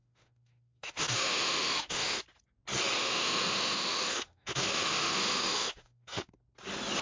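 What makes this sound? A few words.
drill, chisel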